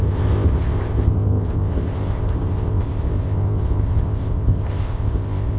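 Strong typhoon wind buffeting the microphone over a steady rushing noise, cutting in suddenly just after the start.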